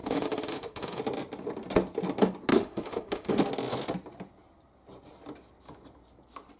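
Plastic canopy of an RC model boat being pushed down onto its plastic hull: a run of clicks, knocks and scraping of plastic on plastic that stops about four seconds in.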